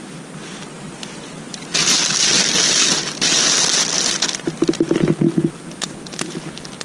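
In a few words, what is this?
plastic bag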